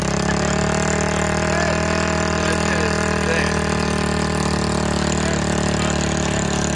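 Small off-road vehicle engine running at a steady speed, its pitch holding even throughout.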